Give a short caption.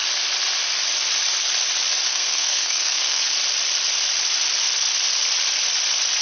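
A 3D-printed two-rotor rotary air engine running on compressed air: a loud, steady hiss of air rushing through it. A faint hiss comes first.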